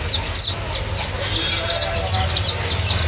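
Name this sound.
chick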